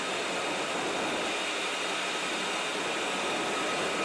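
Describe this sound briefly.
F-35 fighter jet in flight.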